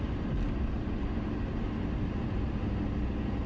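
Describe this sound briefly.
Steady low road and engine rumble inside a car's cabin as it drives along at speed.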